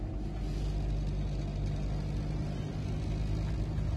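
Inside the cab of a VW camper bus on the move: the engine drones steadily under road rumble.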